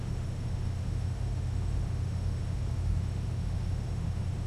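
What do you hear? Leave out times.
Steady low rumble of background room noise, with no distinct events.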